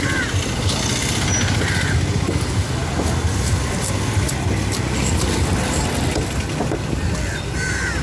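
Steady low rumble of road traffic, with scattered sharp knocks and a few short crow calls near the start and again near the end.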